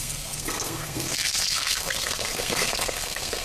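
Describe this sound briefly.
Raw potato pieces dropped into hot mustard oil in an aluminium kadai.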